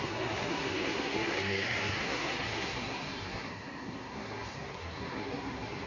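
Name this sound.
bus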